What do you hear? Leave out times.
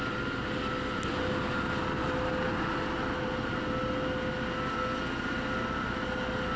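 Steady machinery drone.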